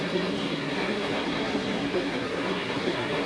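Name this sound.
freight train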